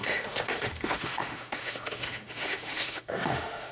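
Packaging being handled and pulled open to get a coin set out: an irregular run of crinkles and sharp little clicks.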